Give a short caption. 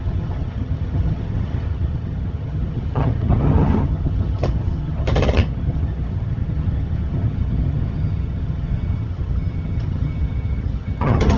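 Cabin sound of an Iveco Crossway city bus: a steady low engine and road rumble on wet tarmac, broken by a few short hisses of air.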